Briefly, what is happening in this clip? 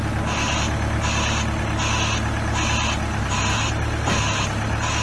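JCB 35D diesel forklift running at low speed.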